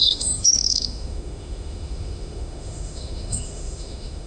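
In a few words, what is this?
bird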